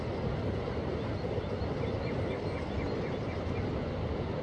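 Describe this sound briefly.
Steady outdoor background rush with a few faint, short high chirps scattered through it.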